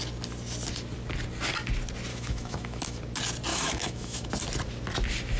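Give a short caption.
Trading cards being handled and slid into clear plastic sleeves: faint, irregular rustling and scraping of card stock and plastic.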